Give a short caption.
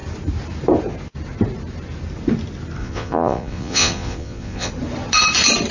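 Breakfast tableware clinking and knocking.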